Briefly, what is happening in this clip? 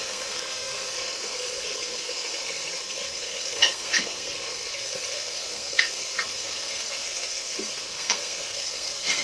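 A whole chicken frying in hot oil in a metal pot, a steady sizzle, with scattered clinks and scrapes of a slotted spatula against the pot as the chicken is turned and lifted out.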